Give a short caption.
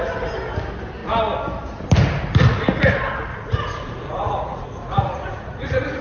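A football being kicked on artificial turf in a large indoor hall: several sharp thuds.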